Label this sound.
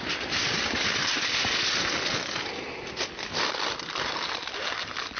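aluminium foil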